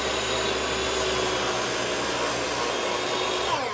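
DeWalt compound miter saw running at full speed, a steady motor whine, then spinning down with a falling pitch near the end once the trigger is released.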